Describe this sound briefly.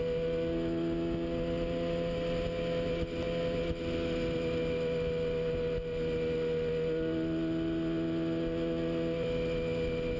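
Motorcycle engine running steadily at cruising speed, heard from on the bike itself.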